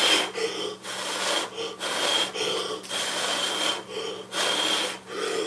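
A person blowing hard by mouth onto wet acrylic paint on a canvas, a run of short rushing puffs of breath about one a second. This is the blow-out stage of an acrylic pour, pushing the white paint out into wispy, smoky edges before the swipe.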